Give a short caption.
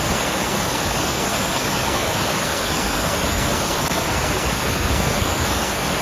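Waterfall cascade, water sheeting and foaming down a sloping rock slab, a steady, unbroken rush of water.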